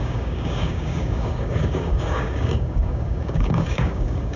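Cardboard shipping box being opened by hand: faint scraping and rustling, then a few sharp crackles of cardboard and tape near the end as the flaps are pulled apart.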